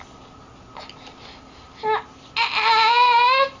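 Baby fussing angrily: a short sound about two seconds in, then a loud, high, drawn-out cry of about a second near the end.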